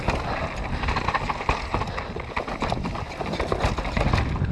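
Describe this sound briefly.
Downhill mountain bike riding fast down a dirt forest trail: tyres rolling over loose dirt with a continuous rumble, and the bike clattering with frequent short knocks as it hits bumps.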